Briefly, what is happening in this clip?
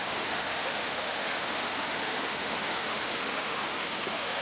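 A small mountain stream cascading over boulders.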